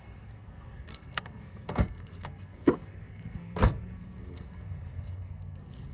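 Car trunk lid being handled and shut: a few lighter knocks and clunks, then a heavy thud about three and a half seconds in. A steady low rumble runs underneath.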